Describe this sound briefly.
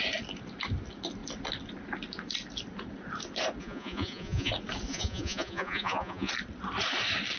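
Close-miked eating sounds of a person eating rice and saucy meat by hand: wet chewing and biting with many sharp mouth clicks and some crunchy bites, louder in a few clusters.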